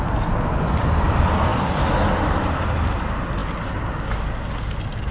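Road traffic: a passing motor vehicle's noise swells about half a second in and fades out over the next two seconds, over a steady low rumble.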